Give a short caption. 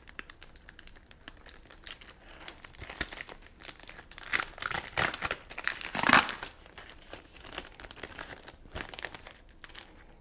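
Plastic packaging of a Pinlock anti-fog lens insert being opened and handled with gloved hands.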